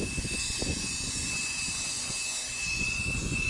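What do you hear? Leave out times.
Handheld electric paint spray gun running steadily with a high-pitched motor whine as it sprays finish onto a wooden chair.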